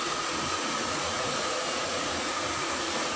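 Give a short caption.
Handheld hair dryer running steadily while blow-drying long hair: a constant rush of air with a steady high whine.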